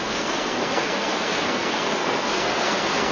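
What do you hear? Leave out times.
Choppy sea and wind rushing steadily, an even roar of breaking waves and surf that swells briefly a couple of times.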